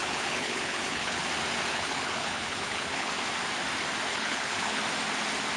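Steady, even hiss-like rushing noise with no rise and fall, with a faint low hum beneath it.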